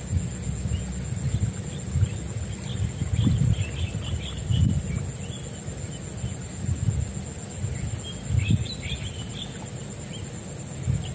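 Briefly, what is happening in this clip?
Open-air marsh ambience: uneven wind gusts buffeting the microphone over a steady high-pitched insect drone, with scattered bursts of bird chirping.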